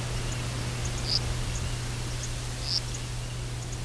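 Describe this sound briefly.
Steady low electrical hum and hiss.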